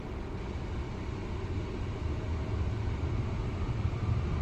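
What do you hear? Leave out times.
Moderus Beta MF15 AC tram running along the rails.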